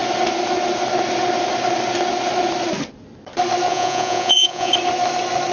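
Small benchtop metal lathe running, its spindle drive giving a steady whine while a carbide tool turns a metal rod. The sound cuts out for about half a second around two and a half seconds in, then resumes, with another brief break about a second later.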